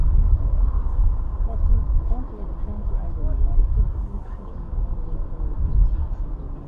Kalemegdan, Belgrade - Priprema za koncert (concert preparation)
Belgrade, Serbia, 14 June 2011